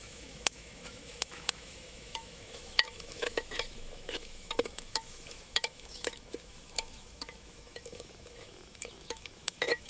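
Metal spoon stirring in a clay pot of simmering greens over a wood fire, with scattered clicks and a faint sizzle, then a quick run of clinks and scrapes against the pot near the end.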